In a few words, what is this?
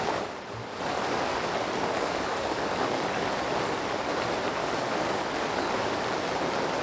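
rain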